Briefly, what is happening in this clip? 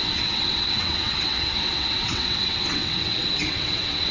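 Steady running noise of a plastic net extrusion line's machinery, with a constant high-pitched whine over it and a few faint clicks.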